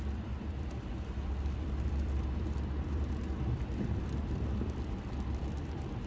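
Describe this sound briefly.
Steady low rumble of a car driving on a wet freeway, heard from inside the cabin: engine and road noise with tyre hiss from the wet pavement.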